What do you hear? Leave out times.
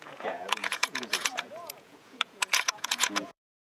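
Brief snippet of people's voices talking, mixed with many sharp, irregular clicks or knocks.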